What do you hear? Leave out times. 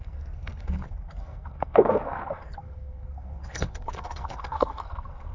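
Water splashing and sloshing right at the microphone as a person swims, with a steady low rumble of moving water underneath. There are irregular splashes.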